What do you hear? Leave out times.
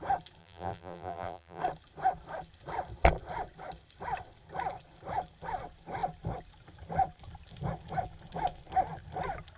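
Underwater sound of a freediver swimming.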